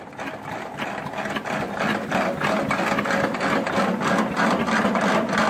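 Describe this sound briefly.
McCormick-Deering 10-inch Type D feed grinder and its flat-belt drive from a steam engine, running with a rapid, even mechanical clatter.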